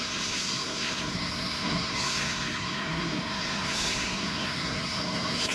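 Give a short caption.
Passenger train running along the track.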